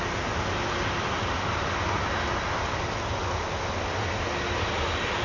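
Boeing 747-400 freighter's four jet engines at takeoff power during the takeoff roll: a steady rushing roar that grows slightly louder.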